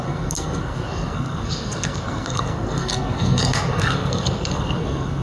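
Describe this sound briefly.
Biting and crunching pieces of baked clay from broken diyas (earthen lamps).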